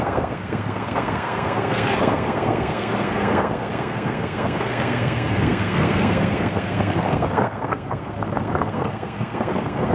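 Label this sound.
outboard motor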